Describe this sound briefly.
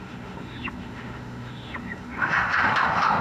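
A flock of young chickens cheeping and clucking with frequent short, falling chirps.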